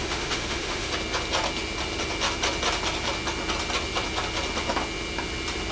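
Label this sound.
paint strokes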